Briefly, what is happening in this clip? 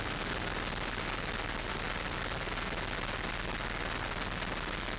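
Helicopter in cruising flight, heard from on board: loud, steady engine and rotor noise.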